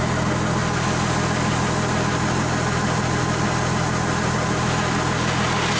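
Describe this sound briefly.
Kubota DC-70G combine harvester's diesel engine running at a steady speed while its unloading auger drives threshed rice grain out of the discharge spout into a sack, with a steady hiss over the engine's low hum.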